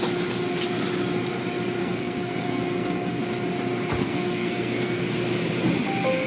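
Automatic car wash heard from inside the car: water spraying and cloth wash curtains sweeping over the windshield, with scattered ticks of spray on the glass and a steady machine hum that stops about three and a half seconds in.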